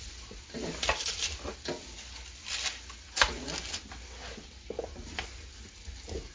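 Slotted spatula scraping and turning cubed potatoes and sweet potatoes on a metal baking sheet: irregular scrapes and clicks, the sharpest about three seconds in.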